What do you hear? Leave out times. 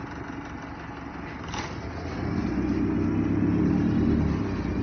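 Diesel engine of a double-decker bus, with its engine-driven air compressor, running as heard inside the passenger saloon.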